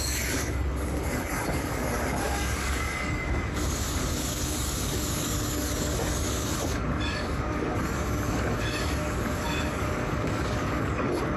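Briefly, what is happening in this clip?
High Speed Train running slowly under diesel power: a steady low engine rumble with wheels squealing on the curve and clicking over rail joints, heard from a window of the train.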